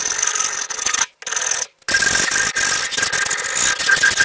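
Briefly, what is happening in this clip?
A metal file scraping across the steel blade of an old draw knife clamped in a vise, in steady repeated strokes with a few short breaks.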